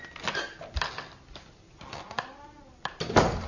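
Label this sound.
hiss and footsteps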